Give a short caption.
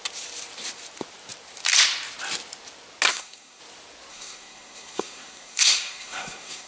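Dry dead sticks being snapped by hand for firewood: three loud, sharp cracks.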